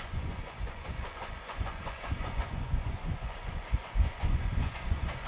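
Container freight train of Koki flat wagons rolling past, its wheels clacking over the rail joints in a run of irregular clicks over a low rumble.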